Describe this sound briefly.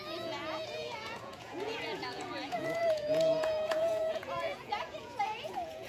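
Young children talking and calling out over one another.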